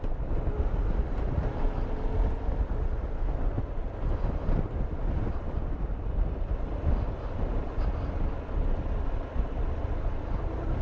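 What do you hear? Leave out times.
Steady wind buffeting the microphone of a moving motorcycle, over the running engine of a Triumph Tiger Explorer 1200, an inline three-cylinder.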